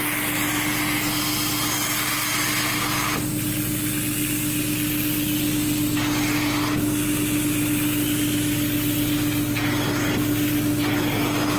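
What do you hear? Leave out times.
Truck-mounted carpet-cleaning unit's vacuum drawing through a handheld upholstery extraction tool, a loud hiss with a steady hum under it. The hiss swells and drops as the tool is stroked across the fabric and lifted off it.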